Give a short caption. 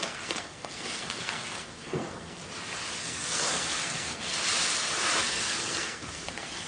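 Thin unlined leather gloves rubbing over a leather cap and bare skin.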